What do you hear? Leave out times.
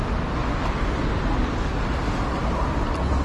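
City street traffic.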